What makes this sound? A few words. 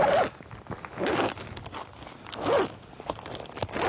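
zipper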